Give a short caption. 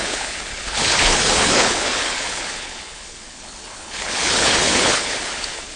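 Ocean waves breaking on the shore.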